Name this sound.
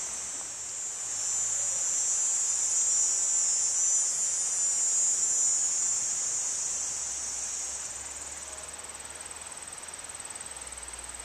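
insect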